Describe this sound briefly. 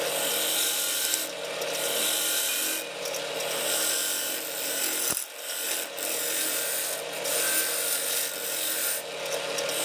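Turning chisel cutting a spinning silverberry blank on a wood lathe: a continuous scraping, shearing noise over the steady hum of the lathe, the sound changing abruptly at several cuts in the footage.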